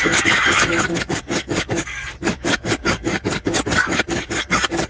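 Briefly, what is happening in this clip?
Re:Zero pachislot machine being played.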